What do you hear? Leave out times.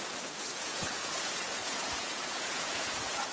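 Swollen river in flood, its water rushing steadily.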